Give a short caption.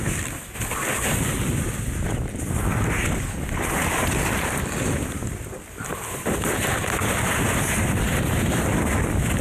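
Skis scraping and carving over firm, skied-off snow during a fast downhill run, with wind buffeting the microphone.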